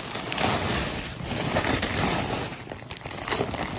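Tissue paper rustling and crinkling in uneven swells as hands peel it back and unwrap it, with a clear plastic bag crinkling as it is handled near the end.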